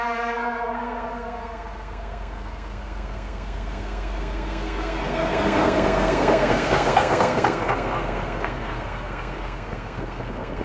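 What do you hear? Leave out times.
ST44 (Soviet-built M62) diesel locomotive.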